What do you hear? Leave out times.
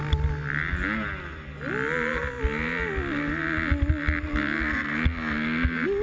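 Dirt bike engine revving up and down under load as it climbs.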